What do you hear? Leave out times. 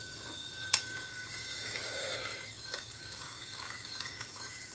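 Small electric gear motors of a scale RC SEM 822 dozer running, driving its track, with a faint steady high whine.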